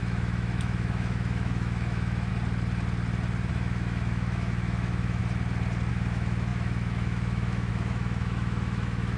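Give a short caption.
Belsaw circular sawmill running steadily, driven off a tractor's PTO shaft: an even engine drone with the saw and drive turning, no change in pitch or level.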